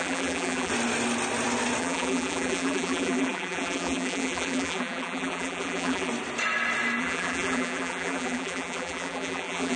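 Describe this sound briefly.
CNC router spindle running and cutting into a foam block with a long bit: a steady whine over a rushing hiss, swelling and easing as the cutter moves through the block.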